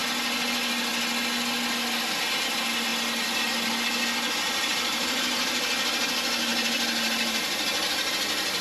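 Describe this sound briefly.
Gravel spreader truck laying gravel: its engine and the spreader run with gravel pouring out in a steady, dense noise. A steady hum breaks off and comes back a few times in the first two-thirds.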